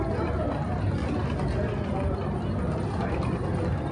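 Steady crowd sound in a busy pedestrian passage: indistinct voices and footsteps, with a wheeled suitcase rattling as it rolls over the tiled floor.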